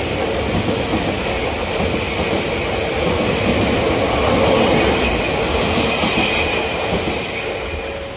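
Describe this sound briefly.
Odakyu Line commuter train passing close by.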